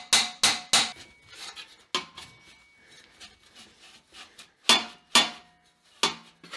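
Steel exhaust pipe section clanking and ringing as it is knocked and worked loose from its slip joint under a car: a quick run of sharp metallic knocks at the start, a quieter stretch of scraping, then more clanks near the end as the pipe is pulled free.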